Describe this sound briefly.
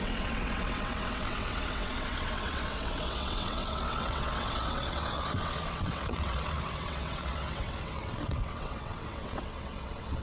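Ford 6.7 Power Stroke V8 turbodiesel idling steadily.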